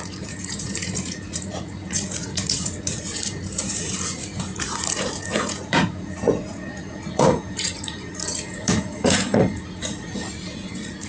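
Thick banana pancake batter being stirred by hand in a bowl: faint wet slopping and squelching, with scattered sharp knocks of the utensil against the bowl. The loudest knock comes about two-thirds of the way through.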